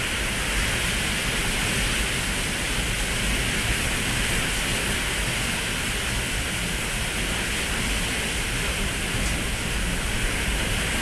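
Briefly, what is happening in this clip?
Heavy hurricane rain and wind: a dense, steady hiss of pouring rain over a low rumble, swelling slightly now and then.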